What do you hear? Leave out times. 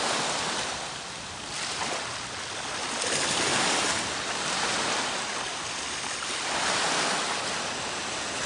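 Small waves breaking and washing up onto a sandy beach.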